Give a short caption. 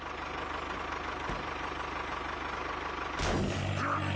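Tractor engine running steadily at idle.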